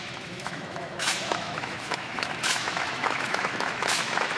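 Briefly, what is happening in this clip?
Rifle drill by a Marine drill platoon.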